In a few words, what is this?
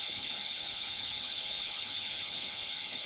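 vacuum pump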